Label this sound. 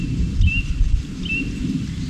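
bird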